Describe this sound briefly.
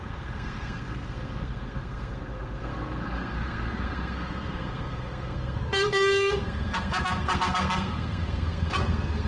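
Convoy lorries passing with their diesel engines running, the rumble swelling as one goes by close.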